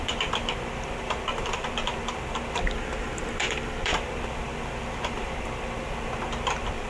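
Typing on a Tandy TRS-80 Color Computer 2 keyboard: an irregular run of key clicks, with two louder key strikes about three and a half seconds in, over a faint steady hum.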